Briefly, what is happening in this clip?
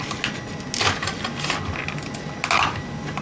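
Plastic blister packaging and card backing being handled and opened: scattered sharp clicks, taps and crackles in irregular runs with short pauses.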